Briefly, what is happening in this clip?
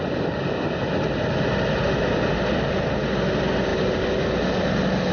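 John Deere 7230R tractor's six-cylinder diesel engine running steadily under load while pulling a seed drill across the field. It grows gradually louder as the tractor approaches and passes close by.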